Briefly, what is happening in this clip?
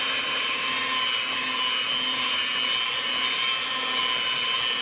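A few light knocks.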